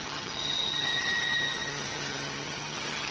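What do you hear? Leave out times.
Train moving slowly through the station.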